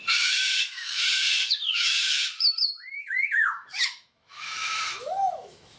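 Parrot screeching: several long, harsh screeches, then a run of shorter whistled calls that slide up and down in pitch, and one more harsh screech just past halfway through.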